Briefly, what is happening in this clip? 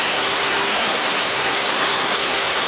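Mountain stream cascading over rock ledges.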